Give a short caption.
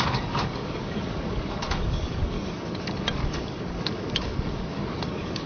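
A black cooking utensil scraping and clicking against a stainless steel pot as vermicelli noodles are stirred into a curry, with irregular light clinks, over a steady low rumble.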